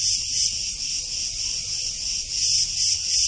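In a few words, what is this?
cicada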